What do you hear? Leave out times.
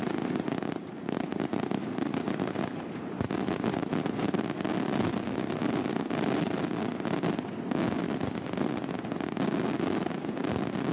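Italian daytime fireworks (diurno): a dense, unbroken barrage of bangs and crackling reports from bursting shells and salutes, going on without a pause.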